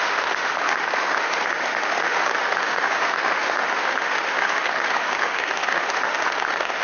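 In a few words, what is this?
applause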